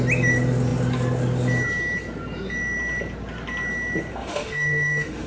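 Microwave oven running with a steady hum that cuts off about one and a half seconds in, followed by four high beeps about a second apart: the cooking cycle has finished.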